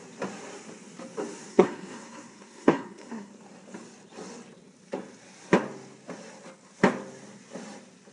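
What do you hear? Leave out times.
Grill Daddy steam grill brush scrubbing hot grill grates.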